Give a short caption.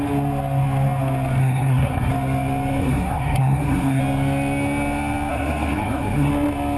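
A 2000 Yamaha R6's 600 cc inline-four engine running hard at high revs, heard from an onboard camera.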